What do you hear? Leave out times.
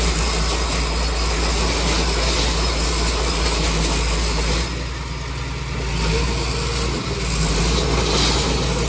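Diesel engine of a small crawler bulldozer running steadily as the dozer pushes a blade of dirt, with a deep, even drone.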